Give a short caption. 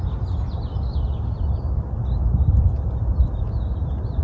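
Wind rumbling on the microphone, with small birds chirping and twittering throughout.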